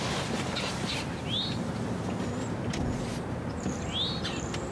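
Two short sharp clicks, about three and four seconds in, from the BMW M235i's front seat as its backrest is handled, over a low steady background with birds chirping.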